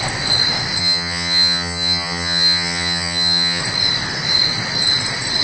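Crickets chirping, a steady high trill that pulses about twice a second.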